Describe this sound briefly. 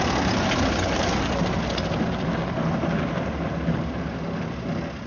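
Diesel engine of a BM Bison tractor, re-engined with a Volvo Viking truck engine, running as the tractor drives.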